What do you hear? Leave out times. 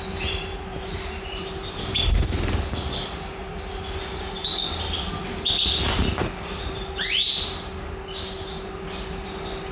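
Goldfinch giving short, scattered chirping calls.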